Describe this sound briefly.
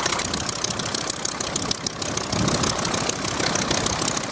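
A 1941 Ryan trainer's five-cylinder Kinner radial engine and propeller running loud and steady close by as it taxis.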